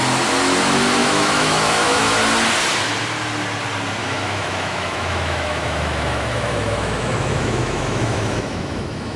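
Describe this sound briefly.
Twin-turbo 427 cubic-inch LSX V8 running on a chassis dyno through dyno mufflers.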